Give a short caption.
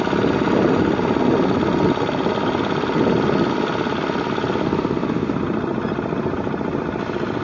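Single-cylinder Kubota ZT155 diesel engine of a two-wheel walking tractor running steadily under load as its cage wheels churn a flooded rice paddy.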